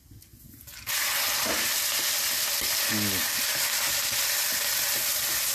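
Cooked rice hits hot mustard oil in an iron kadai and starts sizzling loudly and suddenly about a second in. It keeps frying steadily while a metal spatula stirs and scrapes it around the pan.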